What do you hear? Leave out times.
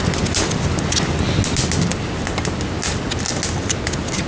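Small campfire crackling: scattered, irregular sharp pops and clicks over a faint low background.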